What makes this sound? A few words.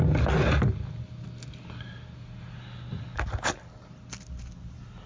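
packaging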